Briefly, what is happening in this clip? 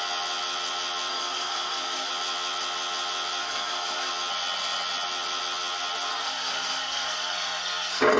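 Benchtop drill press running at a steady pitch while drilling blind holes into an aluminum plate.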